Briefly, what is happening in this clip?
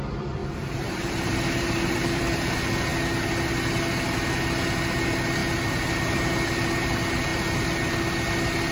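Vehicle engine idling.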